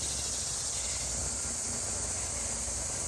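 Steady, even outdoor hiss, strongest in the high register, with no distinct events.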